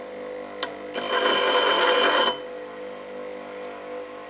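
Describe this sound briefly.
Bench grinder running while a metal casting is pressed against the wheel by hand in short strokes.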